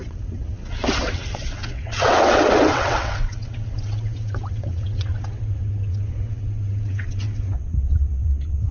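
Water sloshing and splashing as a cast net is dragged slowly through shallow lagoon water. The loudest splash comes about two and a half seconds in, just after a weaker one, with small drips and ticks between.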